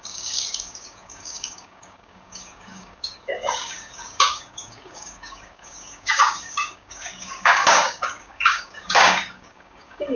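Kitchen sounds: short irregular splashes of water and clinks of dishes, with two sharper knocks near the end.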